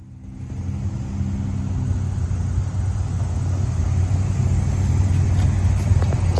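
Steady low rumble of road traffic, swelling about half a second in and then holding.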